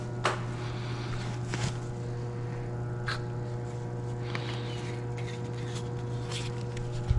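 A steady low machine hum with a few faint clicks and taps from metal bearing shells being handled and set in an engine block, and a soft low knock near the end.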